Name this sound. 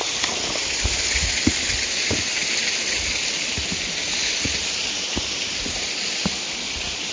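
waterfall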